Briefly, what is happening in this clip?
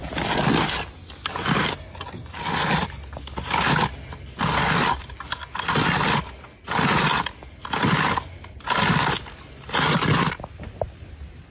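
Manual clamshell post-hole digger being driven into rocky, gravelly soil, each stroke a short crunching scrape of the blades through dirt and small stones.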